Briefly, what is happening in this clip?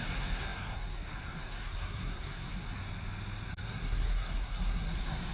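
A motorcycle riding along, its low rumble mixed with wind rushing over the microphone.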